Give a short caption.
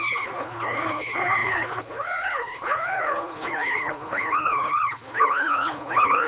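Newborn Border Collie puppies, two days old, squeaking and whimpering, several at once, with many short, high, wavering cries overlapping without a break.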